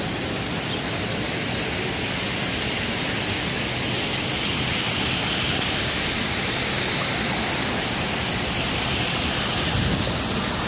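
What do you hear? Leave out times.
Steady outdoor noise, an even hiss with no distinct events.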